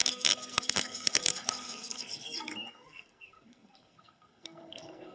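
A hooked tilapia splashing and thrashing at the water's surface as it is reeled in, a quick irregular run of splashes that dies away about halfway through as the fish is lifted clear of the water.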